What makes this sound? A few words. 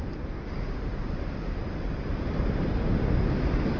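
wind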